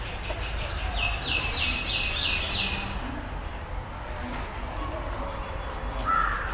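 Birds calling over steady background noise: a quick run of about six short high notes in the first half, then one lower single call near the end.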